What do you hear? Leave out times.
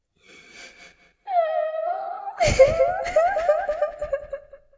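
A little girl's voice crying and weeping: high, wavering sobbing wails in repeated bursts. Sharp gasping breaths come in between the sobs, with short pauses.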